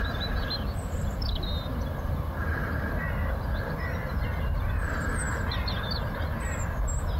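Outdoor ambience: a steady low rumble of wind on the microphone, with short, scattered high bird calls throughout.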